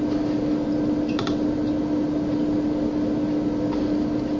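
A quick double click of a computer mouse about a second in, over a steady faint electrical hum.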